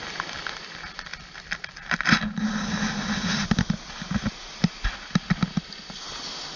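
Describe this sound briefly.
Waves breaking and surf washing up a shingle beach, with wind buffeting the microphone in gusts and many small crackles and knocks.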